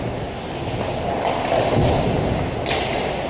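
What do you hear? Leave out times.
Ice hockey play in a large, near-empty arena: a steady scrape of skates on ice, broken by several sharp knocks and cracks of sticks, puck and boards.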